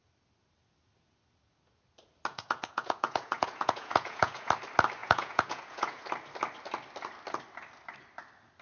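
A small group of people clapping, starting about two seconds in, with the separate claps audible, and dying away near the end.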